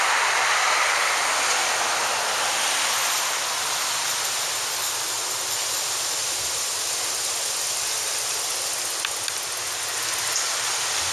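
Steady rush of road traffic, with two sharp chip calls from a perched rufous hummingbird close together near the end and a fainter chip about a second later.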